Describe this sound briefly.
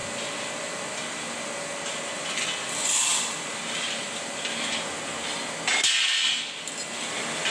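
A few sharp knocks and clanks as pieces are handled on the workshop floor.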